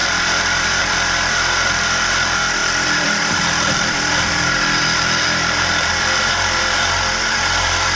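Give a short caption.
Power tool cutting through an old cast iron sewer pipe, running steadily and without pause.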